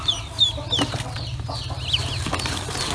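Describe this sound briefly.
A boxful of newly hatched ducklings peeping.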